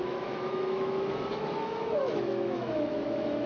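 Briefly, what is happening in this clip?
Karosa B931 city bus's ZF automatic gearbox and diesel engine pulling under way, heard from inside the passenger cabin: a pitched whine that climbs slowly.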